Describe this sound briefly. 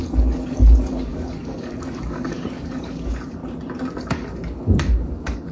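Water draining and dripping from a plastic colander of just-rinsed boiled potatoes into a stainless steel sink.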